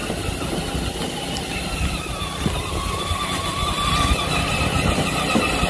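Child's battery-powered ride-on toy car whining faintly as its electric motors drive it across grass, the whine wavering in pitch and growing clearer about halfway through. Wind rumbles on the microphone throughout.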